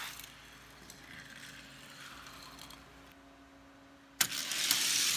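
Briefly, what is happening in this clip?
Die-cast toy cars rolling down a plastic gravity race track, heat after heat.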